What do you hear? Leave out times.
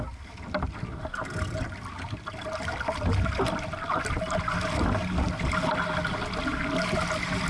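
Water rushing and splashing along the hull of a small aqu@muse sailing dinghy under way, with irregular knocks of chop against the hull and wind buffeting the microphone.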